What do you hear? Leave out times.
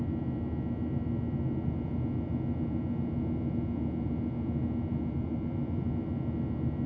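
Boeing 737-800's CFM56 turbofan engines heard inside the cabin over the wing during the climb after takeoff: a steady roar with a constant low hum and a few faint high whines.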